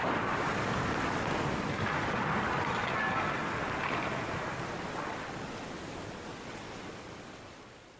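Dense, steady rushing din of indoor sports drills heard together, with faint pitched fragments through it. It fades out gradually over the last four seconds or so.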